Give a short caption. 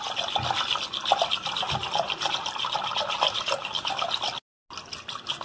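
Wire whisk churning curd and water in a clay pot.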